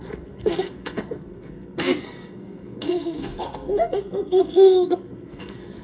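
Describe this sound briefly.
A toddler laughing: a few short giggles.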